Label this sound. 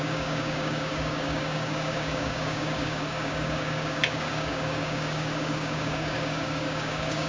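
hum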